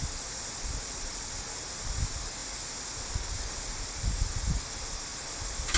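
Small parts being handled while fitting a fuel transfer tube to a carburetor: soft bumps and one sharp click about five and a half seconds in, over a steady high hiss.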